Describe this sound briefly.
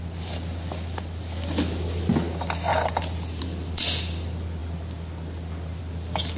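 Diagonal side cutters gripping a screw driven into a shift-detent plug of a BMW ZF five-speed gearbox, levering it out of the cast housing: scattered sharp metal clicks and scrapes, a few much louder than the rest, over a steady low hum.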